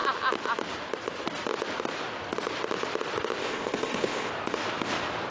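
Fireworks display: a rapid, dense run of bangs and crackles from bursting aerial shells, many per second.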